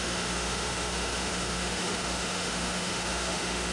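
Surface grinder running steadily, its spinning grinding wheel and spindle motor giving an even whir and hiss over a low hum. The wheel is being eased down toward the work and has not yet touched it.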